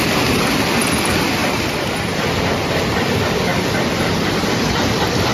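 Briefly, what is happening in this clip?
O gauge model steam locomotive and passenger cars running on tubular three-rail track: a steady rolling noise and hiss.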